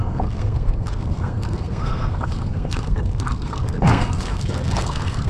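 Hooked redfish thrashing and splashing at the surface beside the boat: steady water noise broken by many short splashes.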